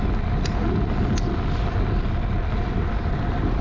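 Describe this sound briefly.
Steady wind rush on a bike-mounted camera's microphone from riding at speed, with a faint steady whine underneath.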